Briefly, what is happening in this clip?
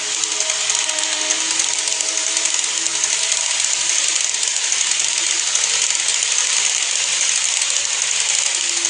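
N-scale model electric trains running on sectional track: a continuous clicking, hissy rattle of the wheels and mechanism.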